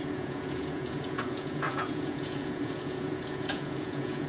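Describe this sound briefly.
A metal spoon scrapes and clinks against a bowl and a small frying pan as food is stirred over a gas burner.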